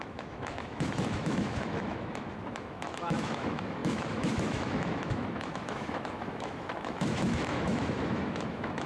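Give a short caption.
Professional aerial fireworks display: a continuous, dense run of shell bursts and sharp reports, one after another without a break.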